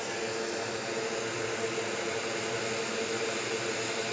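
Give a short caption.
Steady whir of a blower fan on a soldering bench, with a constant low hum in it.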